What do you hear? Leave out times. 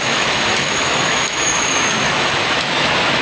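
Automatic rotary bottle washing machine running.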